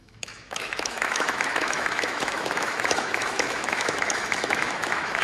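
Audience applauding. The clapping starts about half a second in and then keeps going at a steady level.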